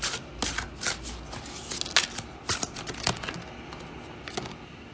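A deck of oracle cards shuffled by hand, the cards tapping and slipping against one another in quick irregular clicks that thin out about three and a half seconds in.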